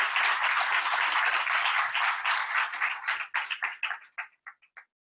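Audience applauding in a room, the clapping thinning to a few scattered claps and stopping about five seconds in.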